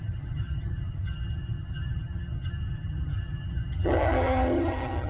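Norfolk Southern diesel freight locomotives approaching with a low engine rumble; about three and a half seconds in, the lead locomotive's air horn sounds a loud blast of several chords, cuts off briefly near the end and sounds again.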